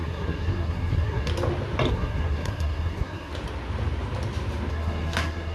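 Steady low background hum, with a few short clicks of wires and a screwdriver being worked into the terminals of contactors on a control panel. The clicks come once, then again about one and a half seconds in, and once more, the sharpest, near the end.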